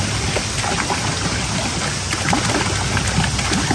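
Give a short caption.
A small stream trickling and splashing over rocks.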